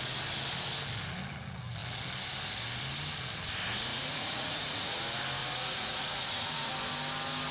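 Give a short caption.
Demolition derby cars' engines revving hard, the pitch climbing and dropping again and again as the cars push and spin in the arena, over a heavy hiss. The sound is loud.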